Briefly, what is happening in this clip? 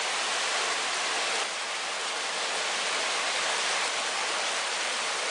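Heavy rain pouring down on trees as a steady hiss.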